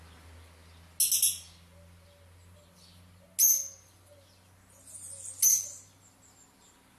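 Rosy-faced lovebird calling: a quick run of three high chirps about a second in, then two loud, sharp, shrill calls about two seconds apart.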